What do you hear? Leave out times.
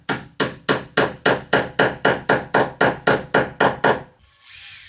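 Hammer driving galvanized nails at an angle into a wooden porch rail.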